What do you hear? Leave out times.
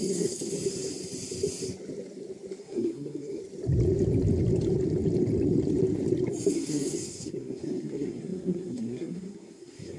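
Scuba diver breathing through a regulator, heard underwater.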